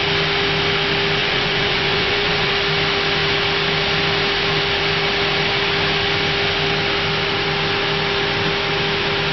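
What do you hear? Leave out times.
Steady cockpit noise of an Airbus A320 on the ground: an even rushing hiss with a steady electrical hum over it, unchanging throughout.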